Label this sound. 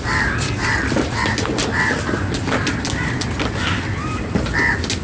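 crow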